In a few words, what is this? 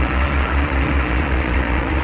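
truck engine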